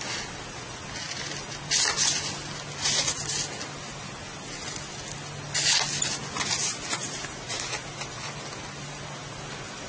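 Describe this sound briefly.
Scissors snipping cardstock paper.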